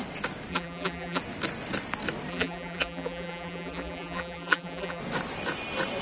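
Kitchen knife chopping red onion on a wooden cutting board: quick, even chops at about three a second.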